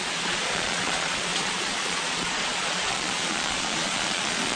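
Small mountain creek running over rocks, a steady rushing of water.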